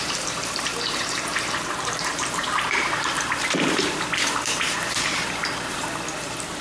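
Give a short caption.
Water being poured into plaster of Paris in a bucket and stirred in, with faint splashing and sloshing now and then.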